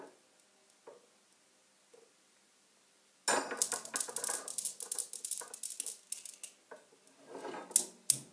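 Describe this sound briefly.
Newton's cradle, its steel balls clacking.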